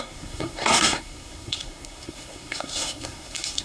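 Plastic kitchen containers being handled: a short scrape of plastic on plastic about a second in, then a few faint clicks and taps.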